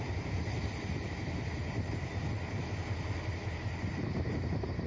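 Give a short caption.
Steady low rumble and hiss of locomotives standing idle: DR Class 52 'Kriegslok' steam locomotive 56548 in steam.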